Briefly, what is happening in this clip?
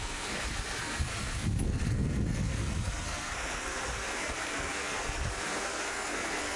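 Water splashing from a fountain's spray jets into its pool, a steady hiss.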